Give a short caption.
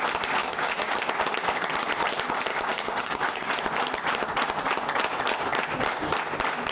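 A room of people applauding, with dense clapping that keeps going at an even, loud level.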